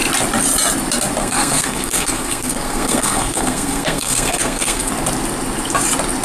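Steel ladle stirring watery lentil-and-vegetable sambar in a stainless steel pot: the liquid sloshes, with many irregular clinks of the ladle against the pot.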